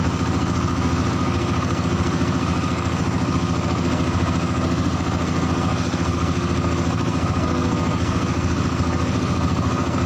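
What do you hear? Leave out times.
Single-cylinder diesel engine on a plaster pump machine, running steadily at idle with a knocking beat.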